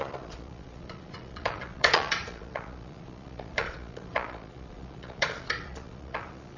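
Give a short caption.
A screwdriver turning screws out of a Roomba 614 robot vacuum's plastic chassis, with irregular light clicks and taps of metal on plastic.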